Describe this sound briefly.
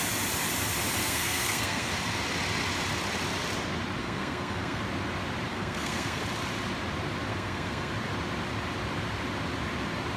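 Industrial conveyor oven and powered roller conveyor running with a steady machine hum.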